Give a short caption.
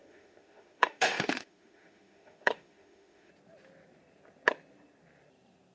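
Softball bat striking pitched softballs.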